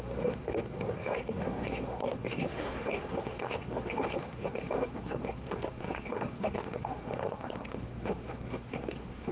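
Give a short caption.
Close-miked chewing of flaky chocolate-filled bread, with soft crunching of the crust and wet mouth sounds.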